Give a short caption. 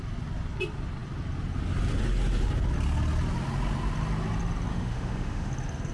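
Road traffic passing close on a bridge: cars, a motorcycle and a small dump truck go by one after another, each swelling and fading over a steady low rumble.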